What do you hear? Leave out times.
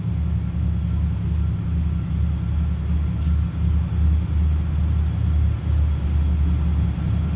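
2TE10U diesel locomotive approaching with a freight train: the steady low rumble of its two-stroke 10D100 diesel engines grows louder as it nears.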